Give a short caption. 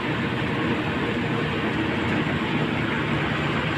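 Zoomlion tracked combine harvester running steadily while harvesting a paddy crop, a continuous loud machine noise.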